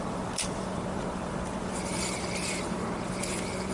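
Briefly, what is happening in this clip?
Steady low hum of an idling motor-vehicle engine.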